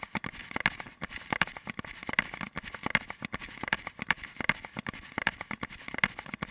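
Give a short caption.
A runner's footfalls on paving, with the carried camera knocking and rustling at each stride, as a quick, rhythmic run of sharp knocks and crackles.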